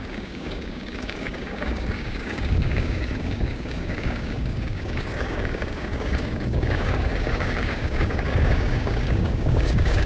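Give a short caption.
Mountain bike riding down a dirt singletrack: wind buffeting the action camera's microphone in an uneven low rumble, over the hiss of tyres on the trail and scattered rattles and knocks from the bike over bumps.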